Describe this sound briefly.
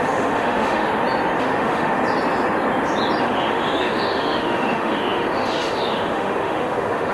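Small birds chirping and singing on and off over a steady background hiss of outdoor noise that slowly grows quieter.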